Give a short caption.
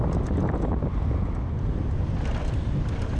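Wind buffeting the microphone of a camera on a mountain bike running downhill at speed, over the noise of tyres rolling on dirt and gravel trail. Scattered knocks and rattles come from the bike on rough ground.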